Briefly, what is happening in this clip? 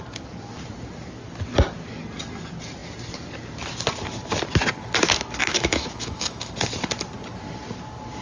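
A trading card pack being torn open and its wrapper crinkled, with cards handled.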